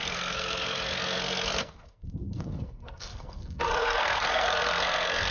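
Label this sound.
power tool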